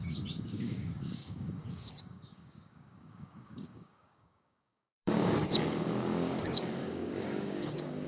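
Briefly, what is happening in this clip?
A white-eye (pleci) gives sharp, high-pitched call notes that fall quickly in pitch, singly and in quick pairs, about fifteen in all, over a low background rumble.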